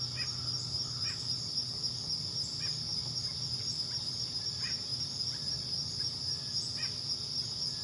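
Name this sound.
insect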